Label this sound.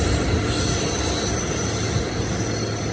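freight train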